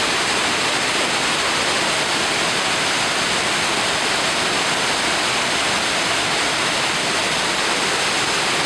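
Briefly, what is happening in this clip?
Pangal Waterfall and the rapids of its mountain river: a steady, even rush of falling and tumbling water.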